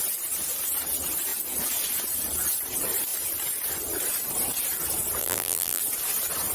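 Steady rushing and rustling on a body-worn camera's microphone, like wind noise, as the wearer walks through forest leaf litter following a dog on a leash.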